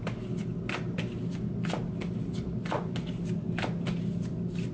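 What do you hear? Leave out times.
A deck of cards shuffled by hand, overhand.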